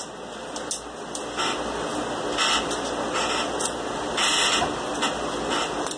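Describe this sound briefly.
Masking tape being pulled off the roll and torn into strips, a series of short ripping sounds, with handling as the strips are pressed onto cardboard.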